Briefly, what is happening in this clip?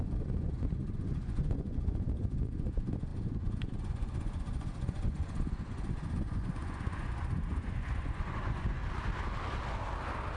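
Steady wind buffeting and rumble on the microphone of a camera carried on a moving bicycle.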